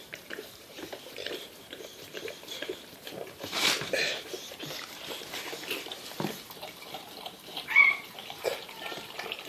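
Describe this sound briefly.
Boxer mother licking and mouthing a newborn puppy, making quick, repeated wet smacking sounds.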